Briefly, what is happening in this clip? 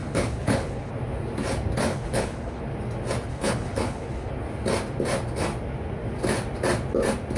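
A coconut half is grated by hand against the serrated blade of a coconut grater stool (kudkuran).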